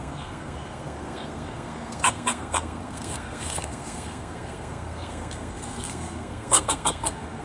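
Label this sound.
squirrel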